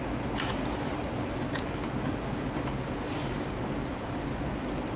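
A few isolated clicks from a computer keyboard and mouse being worked, over a steady low hum; two or three come close together near the end.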